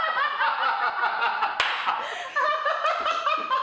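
A small group of men and a woman laughing together, several voices overlapping in giggles and snickers, with one sharp smack about two seconds in.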